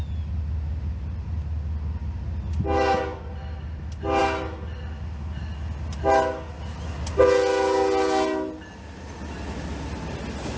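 Norfolk Southern freight train's diesel locomotive horn sounding four blasts as the train approaches, the last held longest and loudest. Near the end the rumble of the locomotives and wheels rises as they pass close by.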